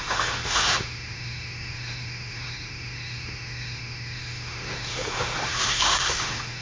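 A nylon cast net is dragged and lifted out of shallow water with splashing and dripping, once about half a second in and again more broadly around five and a half seconds in. Under it runs a steady high-pitched trilling of night insects.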